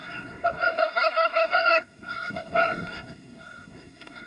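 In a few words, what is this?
goose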